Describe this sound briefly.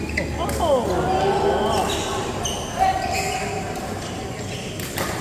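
Badminton rally.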